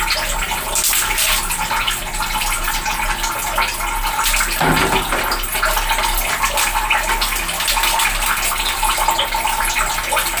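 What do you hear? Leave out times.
Water running steadily from a tap.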